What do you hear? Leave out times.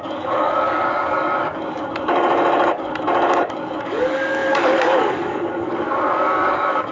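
Heng Long RC tank sound unit playing a diesel engine idle through its small speaker, with short bursts of small electric gear motors whirring.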